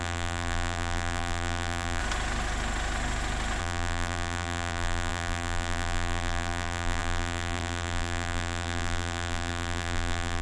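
Isuzu D-Max pickup engine idling steadily.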